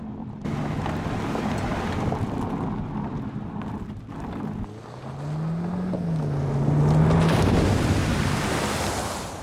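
Mercedes-Benz C-Class All-Terrain driving off-road, with engine and tyre noise on loose ground and the engine note rising and falling. About seven and a half seconds in comes the loudest part, a rushing splash as the car drives hard through water.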